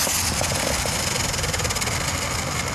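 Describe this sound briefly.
Modified Esky Honey Bee fixed-pitch electric RC helicopter (Slo-Max 300 main motor, GWS direct-drive tail motor) landing. A high motor whine fades as it sets down.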